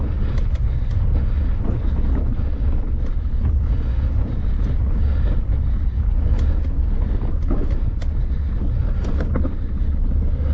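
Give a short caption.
Steady wind buffeting on the microphone of a camera carried on a moving mountain bike, with frequent small clicks and knocks from the bike and its tyres going over the trail.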